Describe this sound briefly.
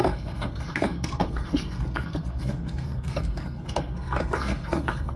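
A large dog eating dry kibble from a bowl.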